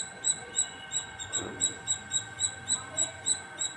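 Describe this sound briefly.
Indian palm squirrel calling non-stop.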